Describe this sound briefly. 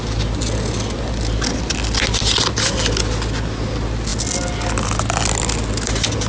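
Scissors snipping through thin printed card, short crisp cuts with the rustle of the sheet being turned in the hand.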